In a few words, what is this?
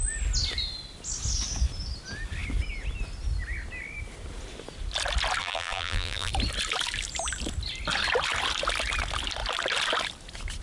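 water splashing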